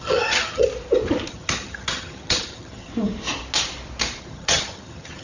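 A string of faint, sharp slaps of hands and fists striking palms during a game of rock, paper, scissors, with a few brief, quiet vocal sounds in between.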